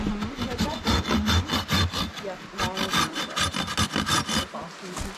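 Folding pruning saw cutting into a green wooden pole in quick back-and-forth rasping strokes, with a couple of short pauses. It is cutting a notch so that a crossbar locks in place.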